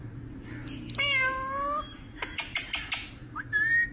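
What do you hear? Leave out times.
Rose-ringed parakeet calling.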